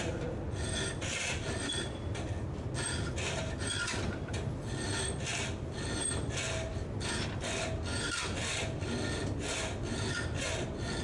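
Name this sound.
rasping tool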